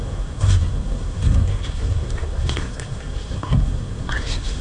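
A fork breaking into the baked, flaky crust of a Banquet chicken pot pie: a few faint, scattered crackles and scrapes about a second apart.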